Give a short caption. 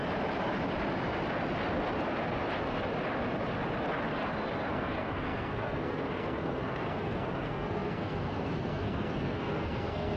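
Boeing 777-200ER twin-engine jet airliner landing.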